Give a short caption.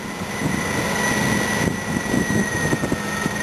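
Heavy diesel engines of a Caterpillar 637E scraper and the Caterpillar D8R dozer push-loading it, both working hard under load as the scraper's bowl fills with sand.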